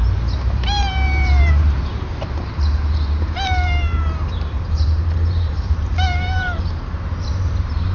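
Long-haired black domestic cat meowing three times, a few seconds apart. Each meow is drawn out, under a second long, and starts high before sliding slightly downward.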